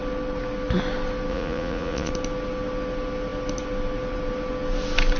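Computer keyboard typing: a quick run of keystrokes starts about four and a half seconds in. Before it, only a few faint isolated clicks over a steady low hum.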